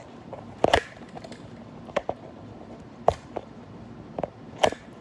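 Scattered clicks and knocks of a phone being handled and fitted onto a tripod, about seven in all, the loudest about a second in.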